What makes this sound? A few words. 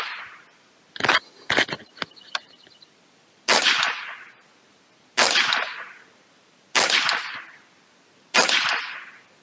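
rifle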